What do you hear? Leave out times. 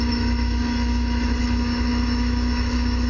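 Race car engine heard from inside the cabin under full throttle.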